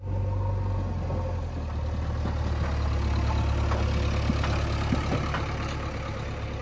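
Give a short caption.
Diesel engines of a JCB tracked excavator and a JCB 3DX backhoe loader running under work, a steady low drone with occasional metallic clanks, in several short clips cut together.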